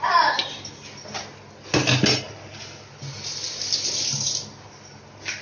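Mixer-grinder jar and steel spoon knocking against a ceramic bowl as thick mint chutney is tapped and scraped out: a few sharp clinks, the loudest a quick cluster about one and a half seconds in, with a soft hiss in between.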